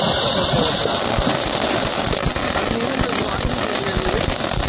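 Ground firework fountain spraying sparks with a steady hiss. From about a second in, a dense crackling of many small pops joins it as the crackling stars burst.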